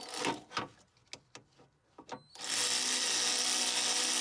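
Cordless ratchet driving in an alternator mounting bolt: a string of sharp clicks and knocks, the loudest about half a second in, then from a little past halfway its motor runs steadily as the bolt is run down.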